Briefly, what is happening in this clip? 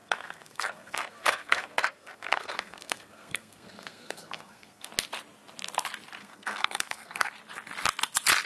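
Packaging of a variety pack of hose barb fittings being opened by hand, crinkling and crackling irregularly throughout.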